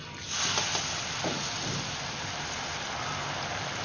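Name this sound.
frying oil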